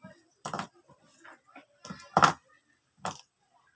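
A few short knocks and clatters of objects being handled, the loudest about two and a half seconds in.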